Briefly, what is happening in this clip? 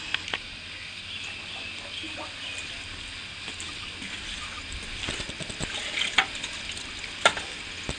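Clay slurry sloshing and splashing as it is scooped and poured from a bucket, with scattered knocks and clicks.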